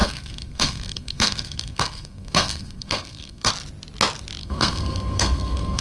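Footsteps at a steady walking pace, a little under two sharp steps a second, each a crisp short click with quiet between.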